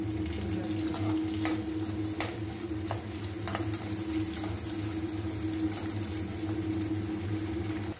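Sliced onions sizzling in hot oil in an aluminium kadai while a slotted metal spatula stirs them, with scattered clicks and scrapes of the spatula against the pan. A steady low hum runs underneath, and the sound quietens near the end.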